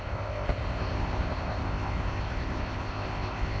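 The Caterpillar C7 7.2-litre turbo diesel of a rear-engine Thomas HDX bus idling steadily, a deep low hum with a faint high whine over it.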